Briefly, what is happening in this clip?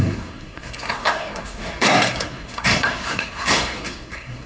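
Irregular knocks and clacks of aluminium frame profiles and plastic corner pieces being handled and fitted together on a workbench.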